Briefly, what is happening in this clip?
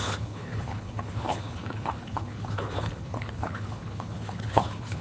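Boxer mother licking a newborn puppy clean and chewing at its amniotic sac.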